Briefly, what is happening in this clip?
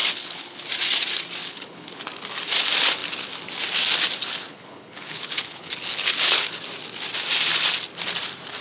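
Plastic crinkling and rustling from plastic food-service gloves and a plastic bag as spring rolls are rolled and bagged.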